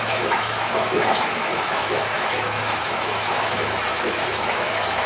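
Hot water pouring steadily from a shower hose into a bucket as it fills, over a low steady hum from the hot-water shower unit's motor.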